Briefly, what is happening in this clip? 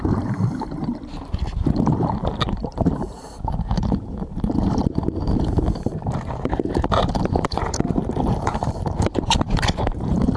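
Underwater gurgling and bubbling of a scuba diver's exhaled bubbles, heard muffled through a dive camera's housing.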